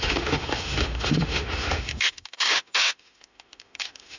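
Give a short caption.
Cardboard box and paper being handled.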